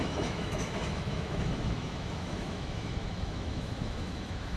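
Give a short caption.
Siemens Desiro ML electric multiple unit (ÖBB Cityjet) rolling past on the rails.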